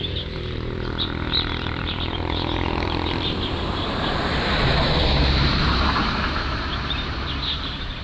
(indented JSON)
{
  "title": "北竿大道, Beigan Township - Birdsong",
  "date": "2014-10-13 12:08:00",
  "description": "Birdsong, Traffic Sound",
  "latitude": "26.22",
  "longitude": "119.99",
  "altitude": "79",
  "timezone": "Asia/Taipei"
}